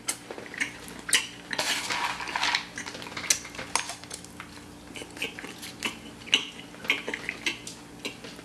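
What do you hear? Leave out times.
Metal spoon scraping and tapping inside a foam cup while scooping biryani rice, in many short irregular scrapes and clicks.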